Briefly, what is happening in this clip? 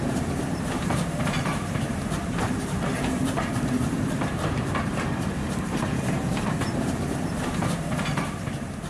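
Train of red coaches running past at speed, its wheels clicking steadily over the rail joints.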